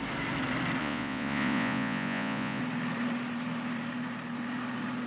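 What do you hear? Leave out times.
Motor launch's engine running steadily under way, a constant drone over a steady hiss.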